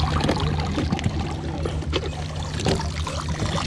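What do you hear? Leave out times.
Water sloshing and lapping against a fishing kayak's hull.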